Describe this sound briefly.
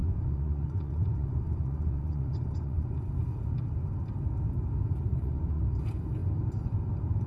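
Steady low rumble of wind and handling noise on a camera microphone swinging from a walker's wrist.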